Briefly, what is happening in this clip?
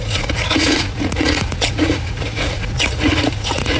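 Freezer frost being bitten and chewed close to the microphone: loud, irregular crunches one after another.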